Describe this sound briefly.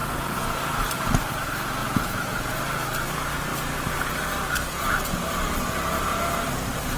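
Motorcycle engine running steadily under load, pulling up a steep, rough dirt track, over a haze of wind and road noise. A few sharp knocks come through along the way.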